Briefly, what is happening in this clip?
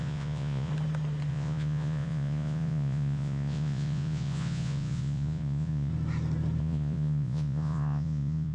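Jeep Wrangler engine running at low, fairly steady revs.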